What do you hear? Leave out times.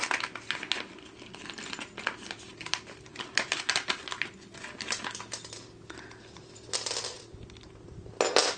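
A small plastic bag of drone accessory parts being handled and opened, with rustling and the small plastic and metal parts clicking and clattering onto a wooden table in scattered bursts.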